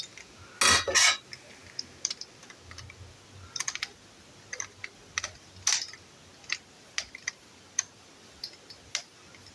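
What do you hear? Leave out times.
Irregular small plastic clicks, taps and rattles as a motorised toy train engine is taken apart by hand with a screwdriver, its body shell lifted off and the wheeled chassis pulled out.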